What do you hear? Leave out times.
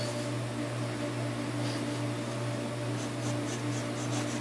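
Mechanical pencil lead scratching on paper in short, irregular sketching strokes, over a steady low hum.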